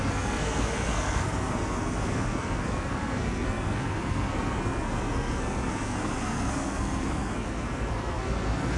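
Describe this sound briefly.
Motorway traffic: a continuous rush of tyres and engines from cars and trucks passing at speed.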